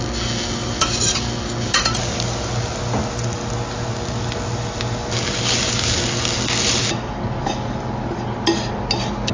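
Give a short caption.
Knife chopping greens and garlic on a cutting board in sharp clicks and knocks, with two stretches of hissing sizzle as the greens and garlic are sautéed and stirred in a pan.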